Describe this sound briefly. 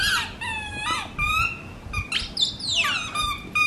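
Dog squeaky toys squeaked over and over in quick runs as two miniature schnauzers chew them.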